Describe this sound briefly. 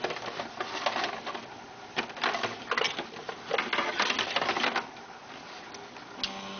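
Irregular clicking and rattling for most of the stretch.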